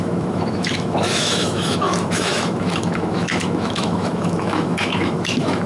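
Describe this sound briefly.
Close-up eating sounds of pork curry: chewing and biting, with many small wet mouth clicks and smacks scattered through.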